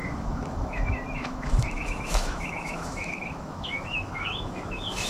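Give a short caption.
Small birds chirping over and over in quick, short notes.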